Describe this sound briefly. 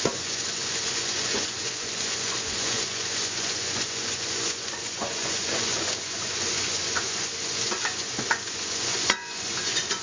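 Tomato and chile salsa sizzling steadily in a hot stainless steel pan, with a few clicks from a utensil against the pan.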